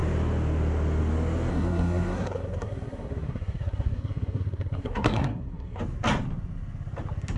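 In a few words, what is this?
motorcycle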